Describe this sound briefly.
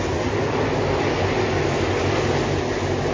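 A pack of 604 crate-engine dirt late model race cars running at race speed around the dirt oval, their V8 engines blending into one continuous, loud, steady drone.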